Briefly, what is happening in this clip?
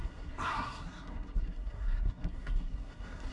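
Scattered knocks and bumps of a person climbing through a box truck's pass-through doorway into the cab and brushing against the camera.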